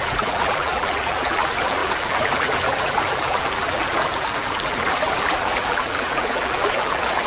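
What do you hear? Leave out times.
Gentle stream running over rocks: a steady rush of flowing water with fine bubbling and splashing.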